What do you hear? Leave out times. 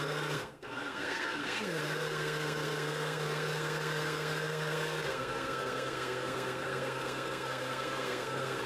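Hamilton Beach countertop blender running a thick smoothie of mango and ice, a mix it sometimes struggles to blend.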